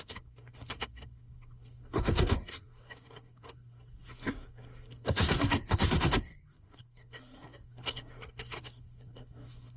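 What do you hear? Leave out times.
Rapid light hammer taps, metal on metal, from a claw hammer driving a flathead screwdriver against a headless steering-lock shear bolt on a BMW E39 steering column to work it loose. They come in four quick runs.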